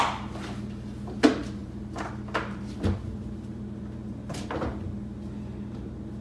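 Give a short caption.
A series of knocks and clatters from household things being handled.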